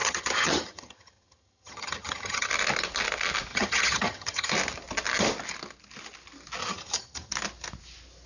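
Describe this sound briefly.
Irregular handling noise.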